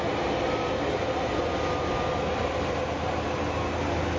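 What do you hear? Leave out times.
Steady cockpit noise of a Learjet 60 in descent: the rush of airflow and the hum of its twin Pratt & Whitney PW305A turbofans.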